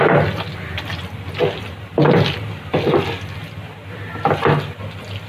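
Plastic spatula scraping and knocking against a non-stick frying pan as a chicken and vegetable filling is stirred and sautéed, about five strokes at uneven intervals of roughly a second.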